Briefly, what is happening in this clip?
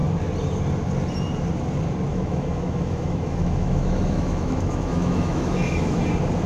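Car engine running steadily at low road speed, a constant low drone with road noise, heard from inside the car.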